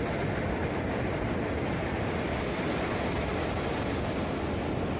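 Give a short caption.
Ocean surf breaking and foam washing up a sandy beach, a steady rush that swells and eases as each set of waves comes in.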